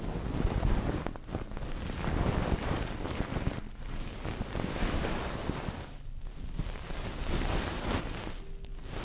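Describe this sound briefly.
Hand rubbing and scratching over the ear of a binaural ASMR microphone.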